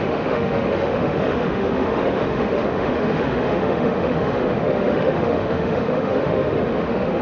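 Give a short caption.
Canadian Pacific coal train rolling by: a steady, loud rumble of locomotives and wheels on rail that grows slowly louder.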